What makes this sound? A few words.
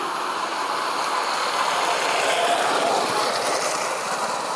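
background noise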